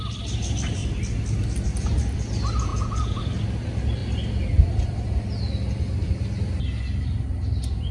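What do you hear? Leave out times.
Outdoor ambience: birds chirping and calling in short repeated phrases over a low steady hum.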